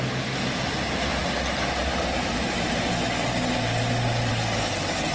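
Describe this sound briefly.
UAZ off-road vehicle's engine running steadily as it fords a shallow river, water splashing around its front wheels.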